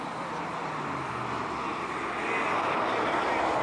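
A vehicle passing, its noise growing steadily louder and loudest near the end, over faint distant voices.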